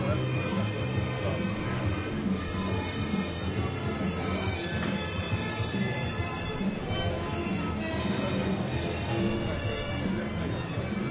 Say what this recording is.
Ambient sounds of sea and people and amusements at Herne Bay, Kent, UK in the last week of July 2021. Things were probably a little quieter than usual because of coronavirus even if the official lockdown ended a week or so earlier.
ambient, Kent, field-recording, Herne-Bay, seaside